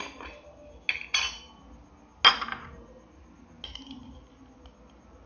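Metal spoon clinking against glass as oat flakes are scooped out of a glass jar: about five sharp clinks with a brief ring in the first half, the loudest about two and a half seconds in.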